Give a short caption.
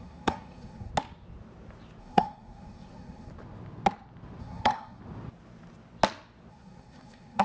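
Throwing hatchet striking a wooden stump target.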